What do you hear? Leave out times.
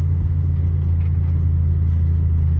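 Komatsu motor grader's diesel engine running under load as it drives closer, growing steadily louder.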